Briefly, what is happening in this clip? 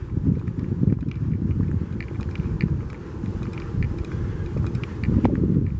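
Footsteps of a person walking while holding the camera, over a constant uneven low rumbling on the microphone.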